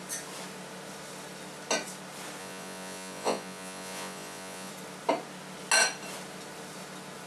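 Five light clinks and knocks of a small glass cup against a copper distiller column as dried lavender buds are scooped into it, spaced a second or so apart, the loudest near the end. A faint steady hum lies underneath.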